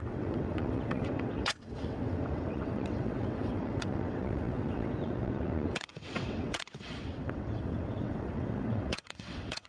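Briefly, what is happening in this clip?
Suppressed AR-style rifle firing five shots.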